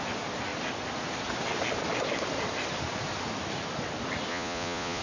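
A few faint mallard duck quacks, most of them around one and a half seconds in, over a steady outdoor hiss.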